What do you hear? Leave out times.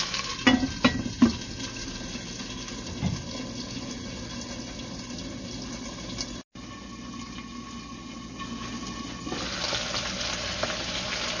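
Diced potatoes and red onion sizzling in oil in a wok, stirred with a wooden spatula that scrapes and taps the pan.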